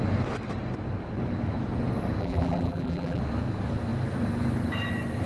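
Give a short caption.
Battery-electric First Hill streetcar running down the street toward the listener and passing close, a steady low rumble over city street noise.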